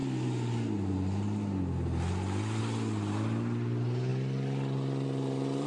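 Ford Ranger pickup's engine revving, its pitch dipping about two seconds in, climbing back, and rising again near the end.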